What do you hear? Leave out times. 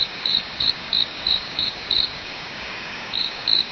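Crickets chirping in runs of quick, evenly spaced chirps with pauses between, over a faint hiss.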